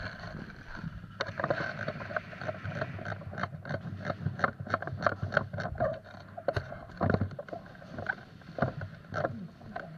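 Rustling and irregular knocks from a body-worn camera and its wearer's clothing and gear as the wearer moves about quickly.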